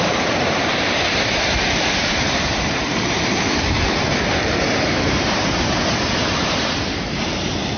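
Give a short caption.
Ocean surf breaking and washing up a sand beach.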